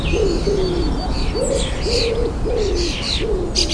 Early morning Cuckoo calling. Recorded on Tascam DR-05 internal microphones with wind muff.